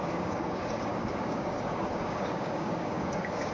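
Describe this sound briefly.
River water flowing past the rocks: a steady rushing hiss, with a few faint ticks.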